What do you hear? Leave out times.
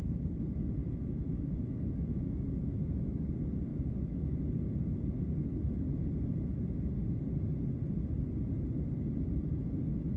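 Steady low rumble inside the cabin of a Boeing 737-800 climbing after takeoff: its CFM56-7B jet engines and the rush of air past the fuselage, with a faint steady whine above the rumble.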